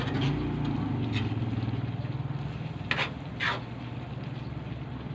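A spatula stirring a coconut-milk stew in an aluminium pan, scraping and clicking against the pan a few times, over a steady low engine-like hum.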